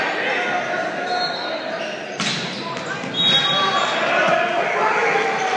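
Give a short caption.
Volleyball being played on a hardwood gym floor: sharp smacks of the ball on serves and hits, and short high squeaks of sneakers on the hardwood. Under them runs constant chatter and calls from players and spectators, echoing in the large hall.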